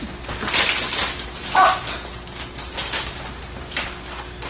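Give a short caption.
Soft rustles and light knocks of wrapped gift boxes being handled and set down on a sofa.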